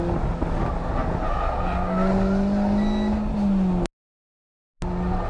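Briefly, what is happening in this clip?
Renault Sandero RS's 2.0-litre four-cylinder engine heard from inside the cabin under hard acceleration on track, its pitch climbing through the revs and dropping at each gear change.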